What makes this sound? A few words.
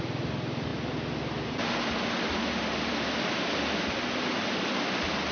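river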